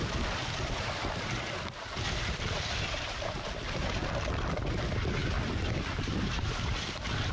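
Wooden dogsled moving over a snowy trail: a steady hiss and rumble of the runners on the snow, with wind buffeting the microphone.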